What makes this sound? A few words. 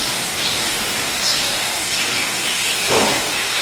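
bird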